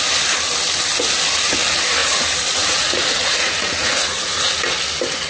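Chopped tomatoes, peas and onions sizzling in the stainless-steel inner pot of an Instant Pot on sauté while a plastic spatula stirs them. A few sharp clicks of the spatula against the pot, the loudest nearly five seconds in.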